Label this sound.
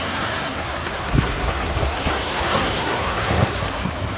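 waves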